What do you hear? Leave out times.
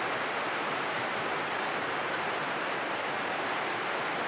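Niagara Falls pouring: a steady, even rush of falling water that never changes in level.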